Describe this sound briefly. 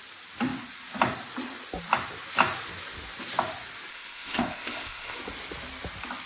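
Greens and filling sizzling in a frying pan on a gas stove, with a steady hiss, while a wooden spoon stirs and scrapes the pan, making many irregular knocks and clicks.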